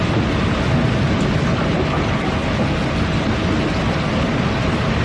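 River cobblestones pouring steadily down through the discharge opening in a barge's hold floor: a loud, continuous rattling rush of rock tumbling on rock, with a faint steady tone underneath.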